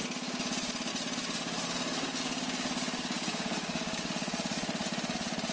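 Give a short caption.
Garden tractor's small air-cooled engine running steadily, with a rapid, even firing rhythm.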